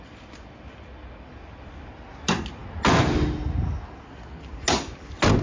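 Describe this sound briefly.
The two rear barn doors of a Volkswagen Transporter van are shut one after the other.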